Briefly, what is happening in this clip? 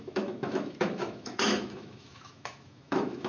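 Plastic current controller relay modules being pressed and snapped onto a metal DIN rail.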